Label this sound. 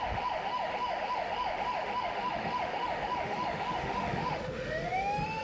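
siren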